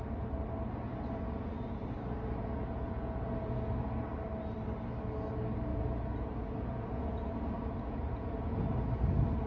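Steady low rumble of a cruise ship's engines and machinery, with a faint droning tone over it, swelling slightly near the end.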